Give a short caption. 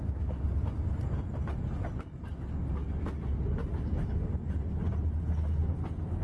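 Freight train boxcars rolling past close by: a steady low rumble of steel wheels on the rails, with frequent clicks and clacks as the wheels cross rail joints.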